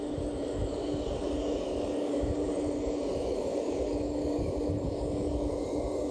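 Radio-controlled Liebherr 970 scale hydraulic excavator running as it swings and digs: a steady, loud machine drone with a constant hum.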